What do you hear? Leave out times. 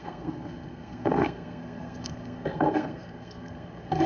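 Kitchen knife cutting guava on a plastic cutting board: about six sharp, irregular knocks of the blade hitting the board.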